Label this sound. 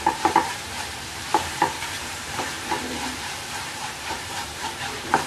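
spatula stirring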